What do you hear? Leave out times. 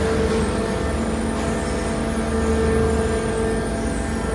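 Machinery of a bulky-waste shredding line running, with a chain-plate conveyor carrying sofas up to the shredder.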